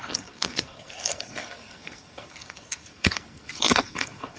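Footsteps crunching on a gritty dirt path: a few sharp, irregular crunches and clicks, the loudest about four seconds in.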